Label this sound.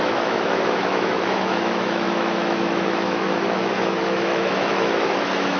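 jet airliner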